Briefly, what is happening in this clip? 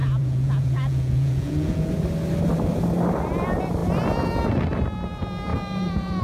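Motorboat engine running under way with water rushing past the hull.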